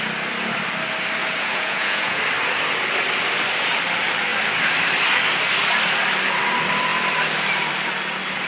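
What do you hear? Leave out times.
Heavy rain falling with a steady hiss. The low hum of vehicle engines comes and goes as traffic moves through the floodwater.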